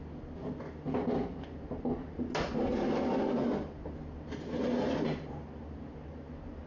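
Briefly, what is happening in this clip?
A 40-inch Murray mower deck being shifted and fitted back under a riding mower.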